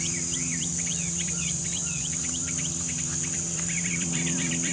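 Steady high-pitched drone of insects, with many short bird chirps throughout, over a low steady hum.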